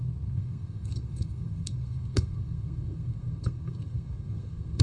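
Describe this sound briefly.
Small plastic kit parts and wires being handled and fitted together: scattered light clicks and a short rustle of plastic pieces.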